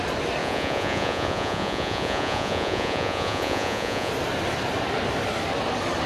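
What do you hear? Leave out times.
Steady crowd hubbub of a busy convention exhibit hall: many overlapping voices and footsteps blurred into an even din, with no single voice standing out.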